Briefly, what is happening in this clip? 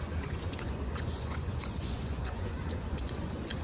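Low outdoor background noise with scattered light clicks and crackles, typical of small animals moving through twigs and leaves.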